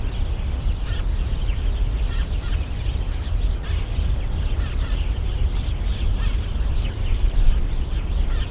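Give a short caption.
Outdoor ambience.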